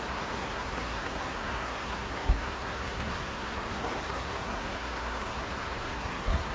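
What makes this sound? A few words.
rain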